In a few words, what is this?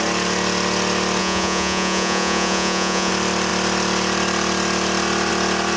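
small engine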